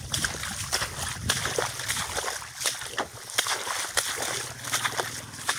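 Footsteps sloshing and splashing through a flooded, muddy rice paddy, a wet step about twice a second, over a steady hiss of rain.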